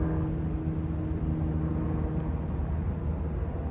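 Steady low rumble of city traffic, with a low droning hum over it that fades out about two and a half seconds in.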